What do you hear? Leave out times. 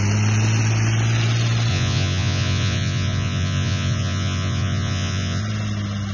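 Bulldozer's diesel engine running hard and steady.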